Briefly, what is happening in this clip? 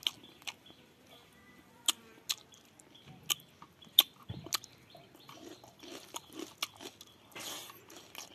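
Close-up mouth sounds of a person eating rice and boiled pork with his fingers: chewing, with many scattered sharp clicks and smacks and a few longer noisy spells.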